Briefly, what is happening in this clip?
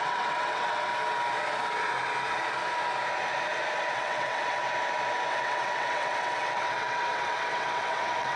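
Handheld hair dryer blowing steadily, a rush of air with a thin steady whine from its motor, used to blow-dry a wet Silkie chicken's feathers.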